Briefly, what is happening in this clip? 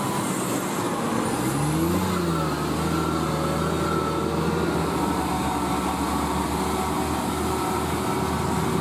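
UD Quester heavy trucks' diesel engines running as the trucks pull along the road: first a GWE 370 with its GH11E engine.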